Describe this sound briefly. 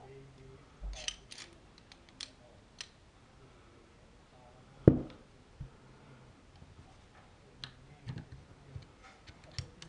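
Metal pistol slide parts being handled during cleaning: scattered light metallic clicks and taps.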